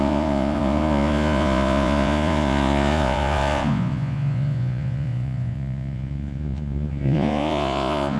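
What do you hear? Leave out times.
2014 Polaris RZR 1000 side-by-side's parallel-twin engine revving hard.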